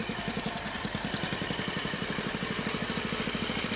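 Vintage motorcycle with a sidecar running at low speed, its engine beating evenly and steadily.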